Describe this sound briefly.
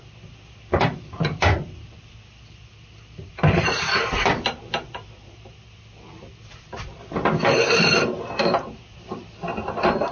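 Rocker arms being fitted by hand onto a Mopar 360 rocker shaft: bursts of metal clicking and clinking.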